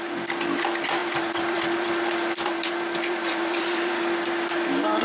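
Scattered small clicks and taps of a screwdriver working screws and parts into the plastic chassis of an Aiwa boombox, over a steady low hum. A short rising pitched sound comes in near the end.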